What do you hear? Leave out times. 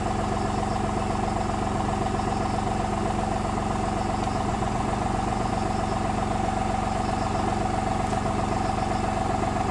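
Car engine idling steadily, an even hum that does not rev or change.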